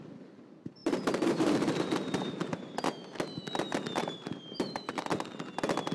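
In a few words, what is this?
fireworks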